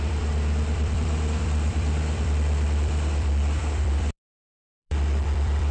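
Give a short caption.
Engine and road rumble heard from inside a moving vehicle: a steady, loud, deep drone.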